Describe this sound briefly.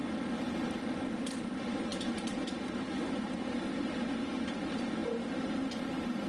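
Steady running noise inside a moving electric train carriage: a low, even hum and rumble with a few faint clicks.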